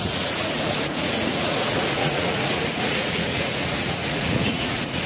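Heavy rain falling on a street: a steady hiss, with two brief clicks, about a second in and near the end.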